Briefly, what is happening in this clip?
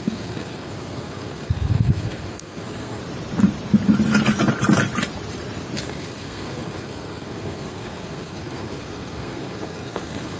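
Hands working a fine nylon gill net in grass as fish are picked out: scattered soft rustles and light knocks.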